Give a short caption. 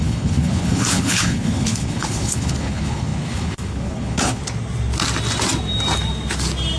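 Hands spreading and lightly patting loose compost over kitchen waste in a bucket: scattered short rustles, clicks and knocks over a steady low background rumble.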